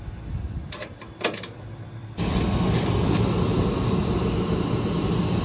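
A few light clicks, then, a bit over two seconds in, an HVAC unit starts up suddenly: a steady loud rushing hum of running fan and motor noise.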